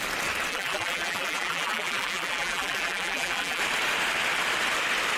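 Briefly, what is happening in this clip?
Steady applause from a crowd, an even patter of many hands clapping.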